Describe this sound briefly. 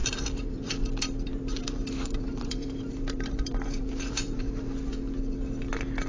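Scattered light clicks and knocks of hard plastic as an opened Blythe doll head is handled and its eye mechanism worked by the pull string; the mechanism is sticking, its T-bar not turning over. A steady hum runs underneath.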